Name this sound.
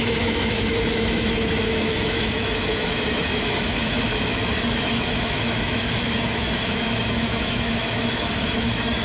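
freight train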